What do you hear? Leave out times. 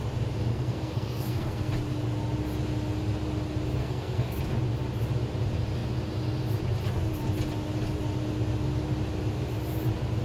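Excavator's diesel engine running steadily under working load, heard from inside the cab as a constant low drone, with a thin higher tone that comes and goes as the arm and bucket move.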